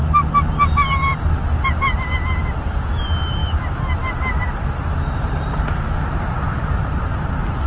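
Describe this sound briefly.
Bald eagle calling.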